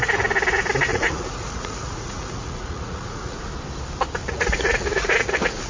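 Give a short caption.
Ducks quacking: three runs of repeated quacks.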